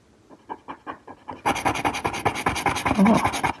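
A plastic scratcher tool scraping the coating off a scratch-off panel on a paper page in rapid back-and-forth strokes. It starts faint, then turns loud and steady from a little under halfway through until shortly before the end.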